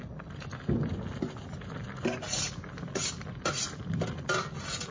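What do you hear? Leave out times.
A spoon stirring and scraping a pot of payas (sweet rice pudding) made with coconut.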